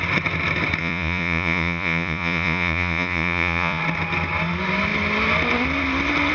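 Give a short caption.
Race car engine heard from inside the cockpit.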